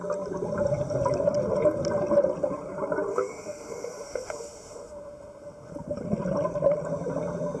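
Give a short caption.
Scuba regulator exhalation bubbles gurgling and burbling underwater.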